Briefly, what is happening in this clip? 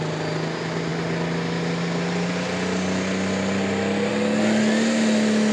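International Harvester hot farm pulling tractor's diesel engine at full throttle pulling the sled.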